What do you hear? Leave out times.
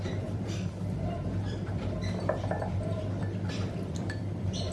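A green-cheeked conure bathing in a small ceramic bowl of water.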